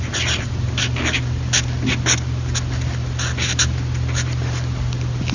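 Felt-tip marker writing on sketchbook paper: faint, short scratchy strokes one after another as the letters of a word are drawn, over a steady low hum.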